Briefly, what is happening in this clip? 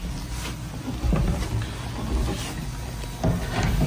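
Scattered knocks, clunks and footfalls from climbing down a ladder through an open deck hatch into a boat's lazarette.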